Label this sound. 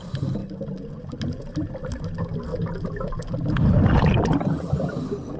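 scuba regulator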